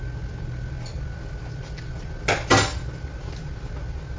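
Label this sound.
cookware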